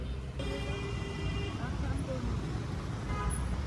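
Dense city road traffic, with engines rumbling steadily. About half a second in, a vehicle horn sounds in one steady blast of about a second.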